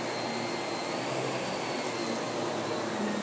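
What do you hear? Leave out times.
Shark Navigator upright vacuum cleaner running: a steady motor hum with a high whine.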